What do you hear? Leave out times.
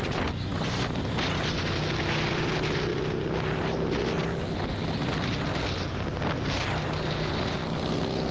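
Motorcycle engine running at highway cruising speed under heavy wind noise on the microphone, a steady low drone whose pitch rises and falls gently a few times.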